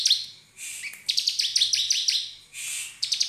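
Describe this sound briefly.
Bar-winged prinia (ciblek) singing.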